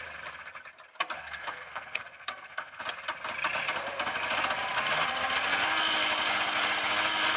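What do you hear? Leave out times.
1993 Arctic Cat Lynx snowmobile's fan-cooled two-stroke twin on a cold start.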